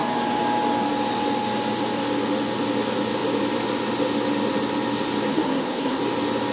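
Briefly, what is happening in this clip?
A steady mechanical hum and hiss of running machinery.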